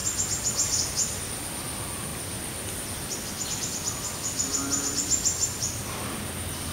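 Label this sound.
insect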